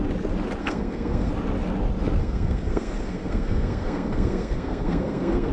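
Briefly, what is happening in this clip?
Steady wind rumble on the chest-harness camera's microphone while riding a mountain bike over a rough track, with tyre noise and a few sharp clicks and rattles from the bike.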